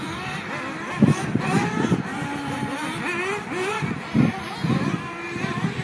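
Several 1/8-scale RC buggies racing, their small high-revving motors whining up and down in pitch over one another. A couple of brief low thumps come about a second in and again past the middle.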